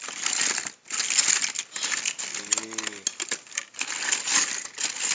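Plastic toys clattering and rustling as hands rummage through a bin full of them, with many small clicks and knocks. A brief pitched sound, like a short hum, comes about two and a half seconds in.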